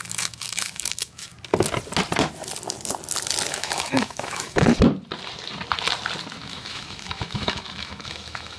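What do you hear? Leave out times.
Plastic shrink wrap being torn and crinkled off a sealed DVD case.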